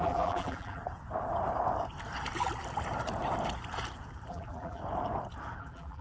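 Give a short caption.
A hooked brown trout splashing and thrashing at the surface of shallow creek water as it is drawn to the bank and scooped into a landing net. Water sloshes on and off.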